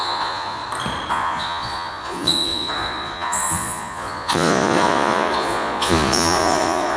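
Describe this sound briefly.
Table tennis rally: the ball knocking back and forth off the bats and the table in quick succession, each hit ringing briefly and echoing in a large sports hall.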